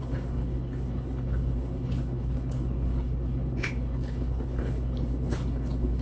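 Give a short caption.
Close-miked chewing and mouth sounds of someone eating a poke bowl of raw salmon and rice, with occasional sharp clicks. A steady low hum runs underneath.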